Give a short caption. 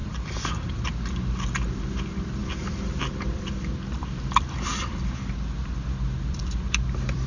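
Close-miked mouth sounds of a man chewing a turkey and provolone sub: wet chewing with scattered lip smacks and clicks. A steady low hum of the car's interior runs underneath.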